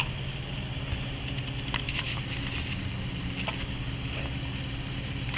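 A cocker spaniel chewing and licking a frozen dog tart in its tin: scattered small clicks and metallic clinks over a steady low hum.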